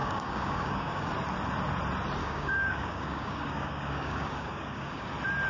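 Three short whistled bird notes, evenly spaced about three seconds apart, over faint background hiss.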